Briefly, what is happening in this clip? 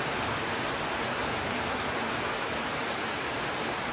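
Heavy rain falling steadily, an even, unbroken hiss.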